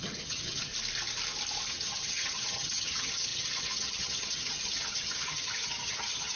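Tap water jetting from the inlet into the empty perforated spin basket of a Von 7 kg twin-tub washing machine, a steady splashing rush that cuts off suddenly near the end.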